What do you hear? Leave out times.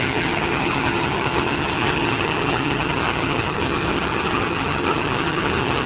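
Farmtrac 6055 tractor's four-cylinder diesel engine running steadily with its mounted Panesar TMC 800 combine harvester. It is a continuous, even drone with a steady low hum.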